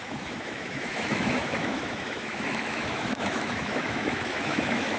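Small waves lapping and washing over a pebble shore in a steady rush of water.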